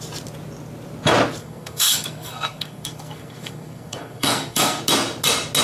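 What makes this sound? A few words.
mallet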